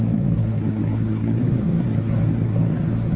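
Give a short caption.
Ferrari P4 race car's engine idling steadily while the car is slowly maneuvered at walking pace.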